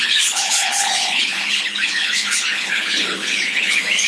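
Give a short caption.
Many small cage birds, finches and budgerigars, chirping and chattering at once in a dense, continuous twitter, with a few short held notes now and then.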